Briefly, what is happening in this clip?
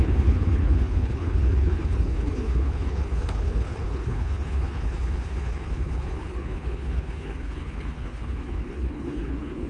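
Airbus A320 jet engines at takeoff thrust.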